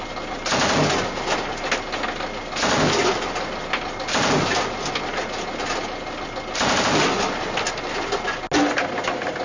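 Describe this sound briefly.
Gunfire.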